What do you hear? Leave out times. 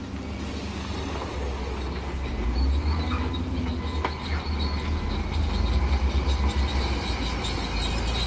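Heavy earthmoving machinery working, a dump truck and a wheel loader, with diesel engines running under load.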